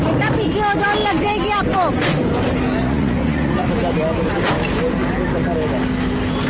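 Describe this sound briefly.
A backhoe excavator's engine running steadily, with scattered knocks as its bucket digs into soil and rubble, over the voices of an onlooking crowd.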